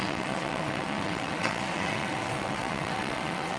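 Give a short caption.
MTR M-Train door-closing warning.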